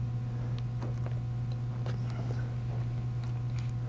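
Steady low hum throughout, with faint small ticks and scratches of a utility-knife blade picking a torn scrap of release paper off the foam board.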